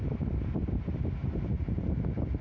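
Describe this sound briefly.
Steady rushing air noise with a fluttering low rumble, moving air buffeting the microphone.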